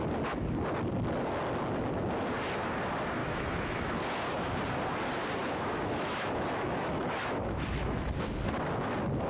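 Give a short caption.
Freefall airflow blasting over a camera microphone during a skydive: a loud, steady rush of wind noise.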